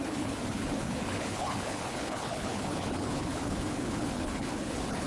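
Steady rush of water streaming down a funnel water slide.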